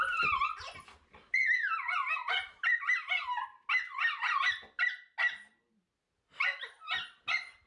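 Miniature schnauzer puppy crying at a new ball: a long string of high-pitched whines and yelps, with a brief pause about two-thirds through.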